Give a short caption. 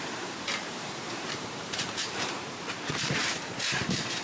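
A child landing on a trampoline mat.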